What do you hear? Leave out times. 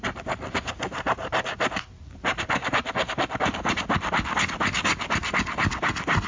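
Pink plastic scratcher scraping the coating off a lottery scratch-off ticket in runs of quick back-and-forth strokes, broken by short pauses.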